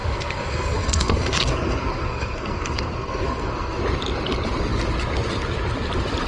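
Steady rush of flowing river water, with two or three sharp clicks about a second in.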